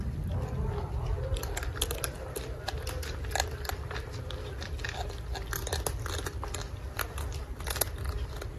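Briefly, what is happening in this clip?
Several cats and kittens chewing dry kibble, a faint, irregular patter of small crunches and clicks over a steady low rumble.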